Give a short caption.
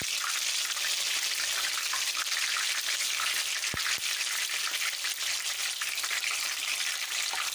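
Sliced okra deep-frying in hot oil on high flame, in a wire-mesh frying basket set in a steel kadai: a loud, steady sizzle with dense crackling.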